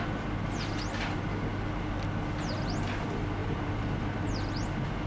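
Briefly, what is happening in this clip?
Steady electrical hum and hiss from ultrasonic test equipment.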